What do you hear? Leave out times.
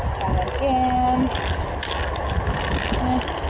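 Steady low rumble of wind on the microphone mixed with quad roller-skate wheels rolling over a hard court surface, with scattered clicks and knocks.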